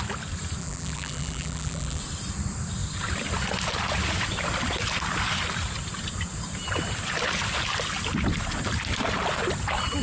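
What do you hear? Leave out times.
Water splashing and sloshing around a kayak in irregular swishes, over a steady high insect drone.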